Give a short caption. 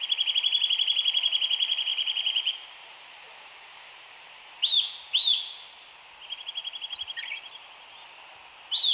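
Eurasian nuthatch singing.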